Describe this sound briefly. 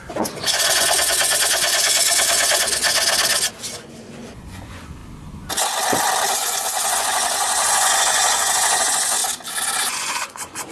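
Folded sandpaper rubbed by hand over dried wood filler on a stained wooden panel, in quick scratchy back-and-forth strokes.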